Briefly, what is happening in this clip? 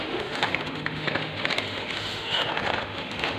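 Baking paper and plastic sheet rustling and crinkling as they are wrapped and pressed tightly around a rolled sponge cake, with many small irregular clicks and taps. A low steady hum runs underneath.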